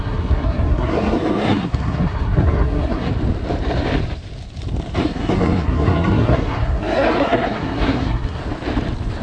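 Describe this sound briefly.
Wind rushing over the microphone and a snowboard sliding and scraping over groomed snow during a fast descent, the noise swelling and easing with each turn.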